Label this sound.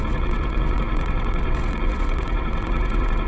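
motorcycle engine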